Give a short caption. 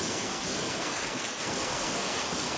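Dense, unbroken barrage of fireworks: aerial bursts and a ground fountain crackling and banging continuously, loud throughout.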